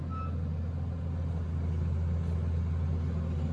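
Diesel engine of a Doosan crawler excavator running at a steady speed, a deep even drone that swells slightly after about a second.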